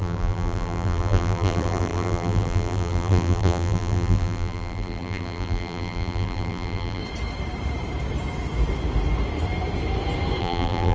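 Hiroden low-floor articulated tram running close past on street track, a steady rumble of wheels on rail. From about halfway, steady high-pitched wheel squeal sets in, and near the end a whine rises slowly in pitch as the tram picks up speed.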